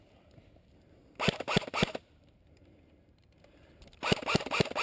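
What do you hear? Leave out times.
Airsoft rifle firing three rapid full-auto bursts.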